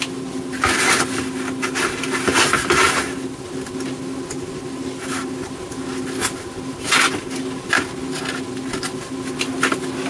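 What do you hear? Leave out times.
Scattered small clicks and knocks of wire, parts and tools being handled on a cardboard-covered bench, over a steady electrical hum.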